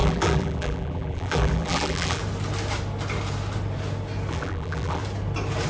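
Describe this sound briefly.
Metal forks scraping and clinking against an oven tray and rack as a baked pizza on baking paper is worked out of the oven.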